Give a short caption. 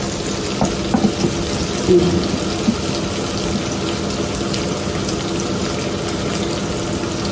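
Tomatoes and red onion frying in oil in a pan, a steady gentle sizzle.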